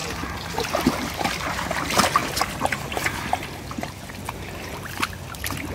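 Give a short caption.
Dogs wading and drinking in shallow pond water: faint, irregular splashing and lapping.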